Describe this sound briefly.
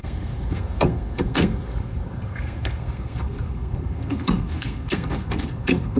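Socket ratchet clicking in quick runs as two 12 mm bolts holding a bracket are backed out.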